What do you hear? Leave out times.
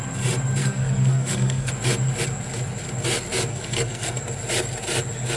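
Bare fingers scraping soft, flaky freezer frost off the freezer wall and crunching it into a handful, in many quick, irregular strokes over a low steady hum.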